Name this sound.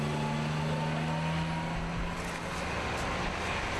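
vehicle engine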